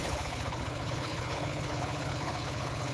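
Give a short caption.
Stationary diesel engine running steadily, belt-driving a homemade circular sawmill, with the saw blade ripping through timber at times.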